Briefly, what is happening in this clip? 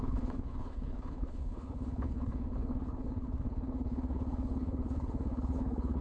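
Suzuki DR650's single-cylinder four-stroke engine running as the motorcycle is ridden.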